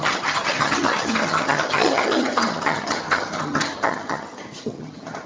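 Audience applauding: many hands clapping in a dense patter, dying away near the end.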